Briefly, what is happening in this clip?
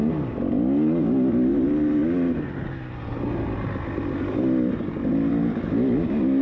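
Off-road motorcycle engine racing hard, its revs climbing and dropping again and again as the throttle is opened and shut.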